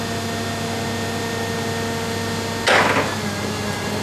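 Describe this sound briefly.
Electric articulated forklift truck's lift motor and hydraulics whining at a steady pitch as the mast raises a pallet, over a constant electrical hum.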